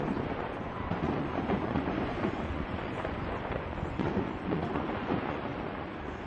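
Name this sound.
fireworks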